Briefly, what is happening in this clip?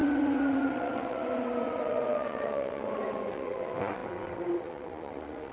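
Seibu 2000 series electric train heard from inside the carriage, running steadily with clicks from the rail joints.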